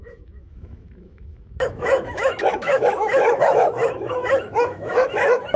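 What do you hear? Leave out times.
Several dogs barking together.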